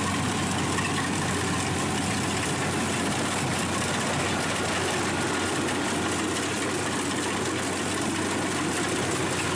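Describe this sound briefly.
Rice combine harvester's engine running steadily under load as it cuts and threshes standing rice: a constant low hum under dense mechanical noise.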